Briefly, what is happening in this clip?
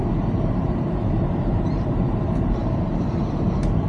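A van running, heard from inside its cabin: a steady low rumble of engine and road noise.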